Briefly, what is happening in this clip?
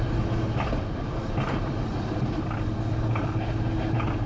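Alpine coaster sled running along its steel tube rails: a steady low rolling rumble from the wheels on the track, with scattered clicks and rattles.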